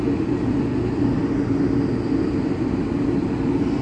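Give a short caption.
A steady mechanical hum runs throughout.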